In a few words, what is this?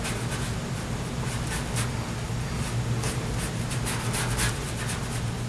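paintbrush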